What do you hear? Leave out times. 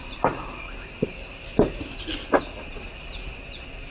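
Wooden cooking stick stirring and pressing stiff ugali in a metal pan.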